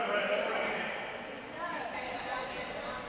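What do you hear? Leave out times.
Spectators' voices and a basketball bouncing on a hardwood gym floor.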